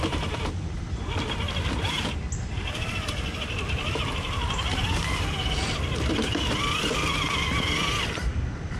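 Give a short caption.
Traxxas TRX-4 RC crawler on Traxx tracks driving over rocks: an electric motor and drivetrain whine that rises and falls with the throttle, with frequent clicks and knocks as the tracks and chassis strike rock.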